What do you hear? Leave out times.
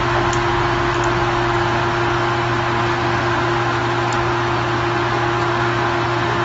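A few small plastic clicks of Lego pieces being handled and pressed together.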